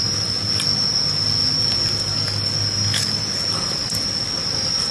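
Steady high-pitched insect trill over a low steady hum, with a few faint clicks.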